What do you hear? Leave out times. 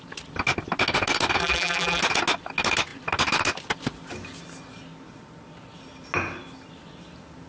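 Hammer tapping a driver to seat a sealed ball bearing into a machined aluminium adapter housing. Sharp knocks with a brief metallic ring come one by one.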